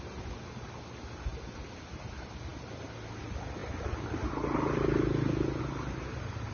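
Steady rushing of a waterfall cascading over rocks, with a vehicle passing on the road and swelling louder about four seconds in.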